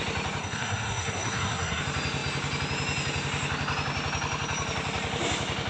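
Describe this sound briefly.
A small engine running steadily, with a thin high whine that rises, holds and falls away a few times.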